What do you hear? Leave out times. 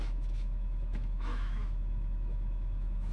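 Heavy-equipment engine running steadily at constant speed.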